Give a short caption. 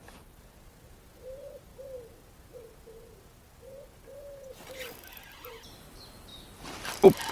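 A dove cooing.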